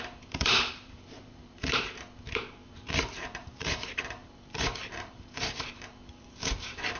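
Kitchen knife chopping small onions on a plastic cutting board: an uneven series of knocks of the blade against the board, a little over one a second, the loudest about a half and one and a half seconds in.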